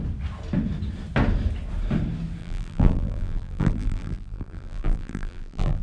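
Footsteps and knocks on the wooden plank floor of a fire-tower cab, about one a second, the loudest a little over two and a half seconds in, over a steady low rumble.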